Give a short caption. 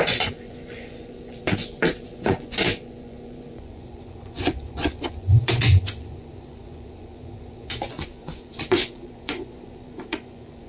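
Metal hand plane cutting shavings off a beech block in runs of quick, rasping strokes, four runs in all. Between runs come light knocks and clicks as the wood and tools are handled.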